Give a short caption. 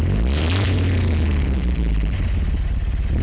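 Abarth 124 Spider's 1.4-litre turbocharged four-cylinder engine through a Magnaflow cat-back exhaust.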